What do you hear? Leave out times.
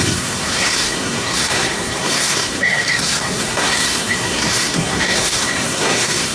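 Shrink sleeve labeling machine running, with glass wine bottles clinking as they ride the conveyor.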